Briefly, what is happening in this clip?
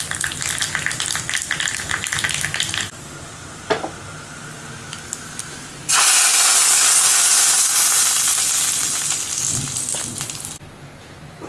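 Rasam tempering frying in hot oil in a pot.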